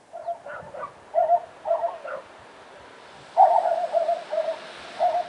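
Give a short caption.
A dog barking and yelping in short, repeated calls.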